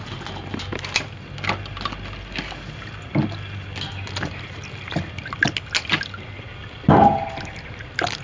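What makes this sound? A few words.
rooster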